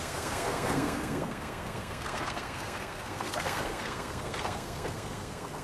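Choppy sea water washing and splashing, with a few brief sharper splashes around the middle as seabirds plunge into the water to fish.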